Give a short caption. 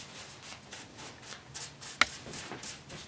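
A paintbrush stroking paint onto the wooden arm rail of a Windsor chair, bristles rubbing quickly back and forth over the wood.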